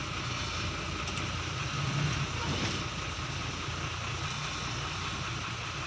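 Steady low engine rumble of queued vehicles, with a constant hiss of wind noise on the microphone.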